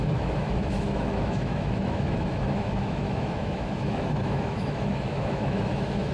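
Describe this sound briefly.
Steady running noise of the ET2M electric multiple unit under way, heard from inside the car: wheels rumbling on the rails with a constant electrical hum.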